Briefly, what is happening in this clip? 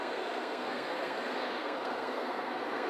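Airbus A321-231 jetliner on final approach with its IAE V2500 turbofans running, a steady jet hiss.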